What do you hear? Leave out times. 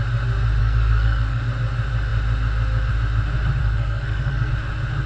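LML Duramax 6.6-litre V8 turbodiesel running with a steady low rumble.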